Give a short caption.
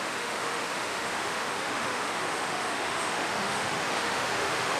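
Steady rushing of water cascading down a fountain wall, growing louder throughout.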